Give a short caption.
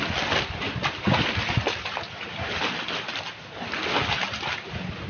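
Wind buffeting the microphone, a rough, gusting rumble.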